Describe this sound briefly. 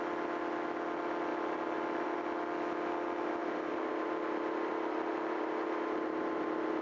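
Engine and propeller of a small aircraft running steadily in cruising flight, a constant drone.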